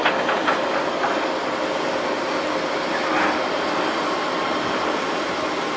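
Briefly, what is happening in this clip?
Heavy diesel demolition equipment running steadily, with bursts of rubble and scrap clattering and crashing as an excavator works the debris pile.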